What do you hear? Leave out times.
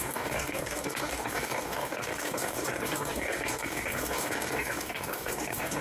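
Fish stew simmering in a pan.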